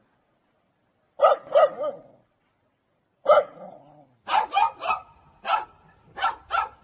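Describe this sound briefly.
Dogs barking and growling in a run of separate clips.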